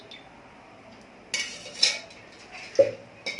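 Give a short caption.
Metal ladle clinking and scraping against the inside of a metal kadhai as oil is spread around the pan: a single faint click first.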